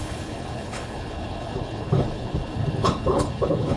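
A few light knocks and clicks as a cast aluminium centrifuge rotor bowl is handled and set back onto the centrifuge, over low room noise.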